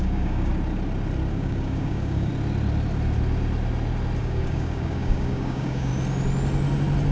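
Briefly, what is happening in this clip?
Isuzu KB300's 3.0-litre four-cylinder turbo-diesel engine and exhaust under way, heard from beneath the pick-up, its note rising and falling with the throttle.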